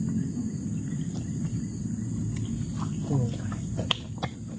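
Steady high-pitched drone of forest insects, with a few sharp clicks scattered through and a low rustling underneath.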